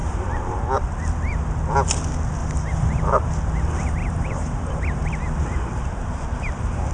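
Goslings peeping: a steady run of short, high chirps, several a second, with three louder, lower goose calls about a half, one and a half and three seconds in.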